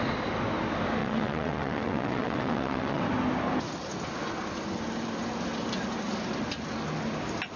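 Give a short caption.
Egg-and-cabbage toast patties sizzling on a flat-top steel griddle, with a few sharp clicks of a metal spatula against the plate, over steady street traffic noise.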